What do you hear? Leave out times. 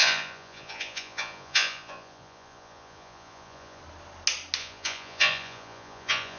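Metal hand tools, wrenches and sockets, clinking and clicking against bolts as they are tightened.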